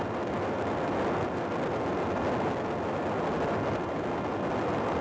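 Parrot Disco fixed-wing drone in fast, low flight: a steady rushing noise of its motor, propeller and airflow.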